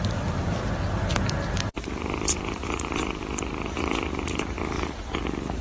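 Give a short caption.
Young kittens purring faintly.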